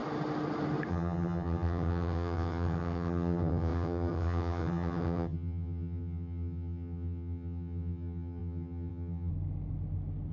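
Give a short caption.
Heavy trucks' diesel engines idling and running, in a series of cut clips. A low engine rumble opens and closes the window.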